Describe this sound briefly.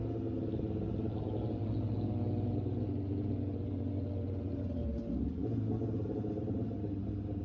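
Sport motorcycle engine heard from the rider's seat, cruising in traffic.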